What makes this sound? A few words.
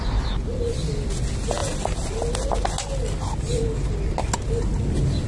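dove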